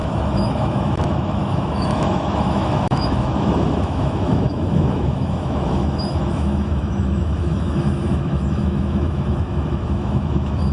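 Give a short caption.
Steady ride noise inside a moving tram: a continuous low rumble of the tram running along the rails.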